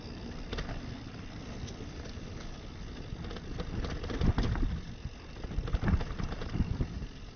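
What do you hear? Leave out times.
E-mountain bike riding fast down a dirt forest trail: wind buffeting the camera microphone, tyres rumbling on the dirt and the bike rattling and knocking over bumps.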